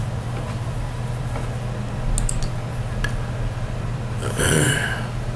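Low steady hum from a computer microphone, with a few quick clicks about two and a half seconds in and a short breath or sniff near the end.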